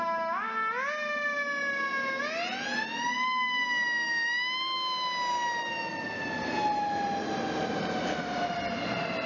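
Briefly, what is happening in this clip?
Idling diesel engine of a 2020 Seagrave Attacker fire pumper.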